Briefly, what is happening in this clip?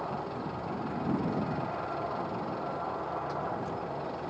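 AAV7 amphibious assault vehicle's diesel engine running as it moves through the sea, a steady low rumble mixed with the wash of its wake.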